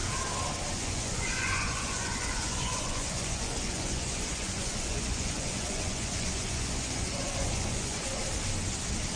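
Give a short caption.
Steady background hiss.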